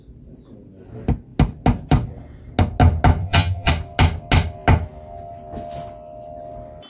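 About a dozen sharp knocks in quick succession, roughly three a second, followed by a faint steady ringing tone that stops suddenly near the end.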